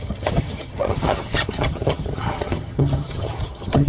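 A foam-backed floor liner sheet being pushed, folded and smoothed by hand against the truck's floor, with faint scuffing and rubbing and a few soft knocks. The loudest knock comes near the end.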